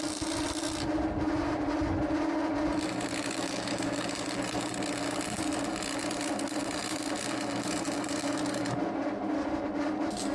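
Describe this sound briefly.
Stick welding on steel with a Lincoln 225 AC arc welder: a steady crackle of the arc over a low steady hum.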